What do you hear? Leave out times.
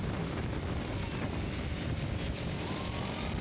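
Steady rush of wind and motorcycle engine noise while riding along a road.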